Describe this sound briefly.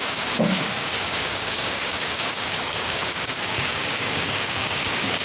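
Light, fine rain falling steadily, a dense patter of drops.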